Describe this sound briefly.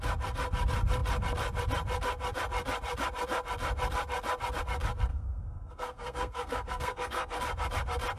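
Hand saw cutting through a wooden pole in fast, steady back-and-forth strokes.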